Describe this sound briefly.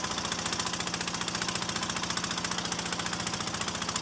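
Wooden outrigger fishing boat's engine running steadily at a constant speed, a continuous drone that does not change.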